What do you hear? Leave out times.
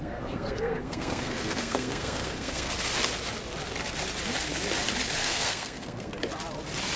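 A thin plastic shopping bag rustling and crinkling in irregular stretches as it is handled to bag pill bottles, under the murmur of voices in the room.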